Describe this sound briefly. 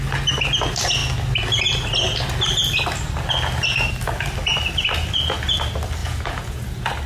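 Baby chicks peeping again and again while they feed, with small sharp taps of beaks pecking crumbs on a plastic tray.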